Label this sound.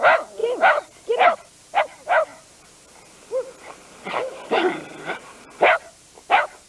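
dog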